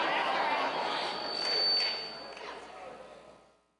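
Several voices talking at once in a large hall, with a thin high whistle loudest about two seconds in. The sound fades out near the end.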